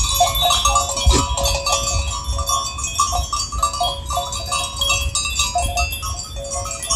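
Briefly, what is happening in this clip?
Small bells on a grazing goat herd clinking and tinkling irregularly and continuously, with a low wind rumble on the microphone.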